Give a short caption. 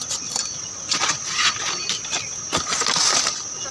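Steady high-pitched drone of forest insects.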